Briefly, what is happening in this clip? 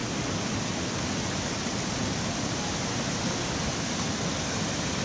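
Rushing white water of a rocky stream cascade, a steady dense hiss of falling water.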